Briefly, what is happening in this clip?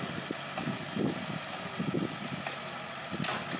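Hyundai wheeled excavator's diesel engine running steadily.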